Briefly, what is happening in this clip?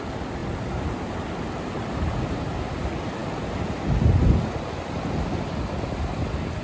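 A swift river, swollen after heavy rain, rushing over stones and boulders.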